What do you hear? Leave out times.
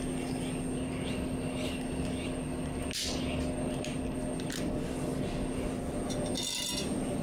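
Handling of a Vargo Triad alcohol stove as it is lit.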